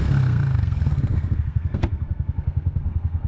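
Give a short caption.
Trail motorbike engine revving up and down as it is ridden.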